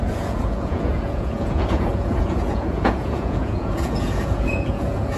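Theme-park train rolling along the track: a steady low rumble with small wheel clicks, and one sharp click about two and a half seconds in.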